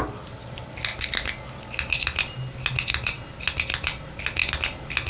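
Push button of a metal-bodied retractable ballpoint pen being clicked over and over. The sharp clicks come in quick pairs of press and release, in short runs every second or so.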